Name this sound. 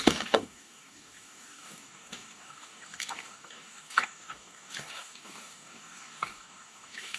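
hand saw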